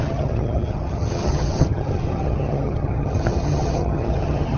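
A vehicle engine running steadily with a low rumble, with wind noise on the microphone; a single sharp click about two seconds in.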